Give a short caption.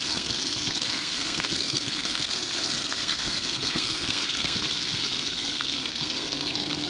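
Shami kebabs, patties of minced meat and chana dal, frying in hot oil in a non-stick pan: a steady, even sizzle.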